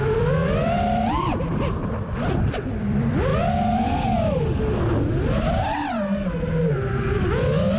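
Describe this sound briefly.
FPV quadcopter's motors and propellers whining.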